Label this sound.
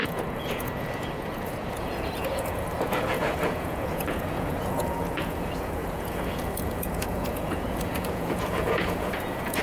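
clicks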